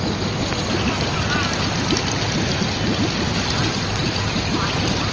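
Water in a koi pond splashing and trickling steadily, like a small stream running into it.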